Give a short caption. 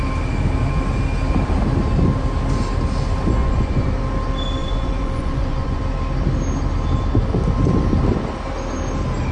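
Heavy machinery running steadily, a constant high whine over a low hum, with a couple of brief dips in level, in the way of a rail-mounted car rolling on its track.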